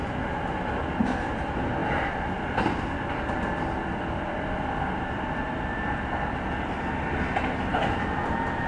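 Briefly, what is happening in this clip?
Running sound of a Kintetsu 30000-series Vista Car motor car at speed, heard inside the carriage: a steady rumble of wheels and running gear with a steady whine.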